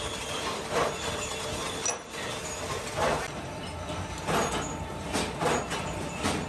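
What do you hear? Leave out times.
Metal lathe running while it turns a steel rotor shaft.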